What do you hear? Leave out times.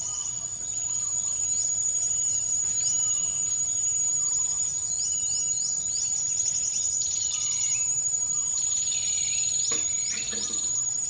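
Steady high-pitched insect drone, with birds chirping in short repeated phrases over it and a low steady background hum.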